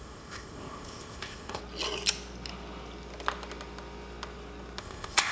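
Throttle tube being slid onto a dirt bike handlebar and pushed into the throttle housing by hand: scattered small clicks and taps of parts knocking together, with the sharpest two near the end.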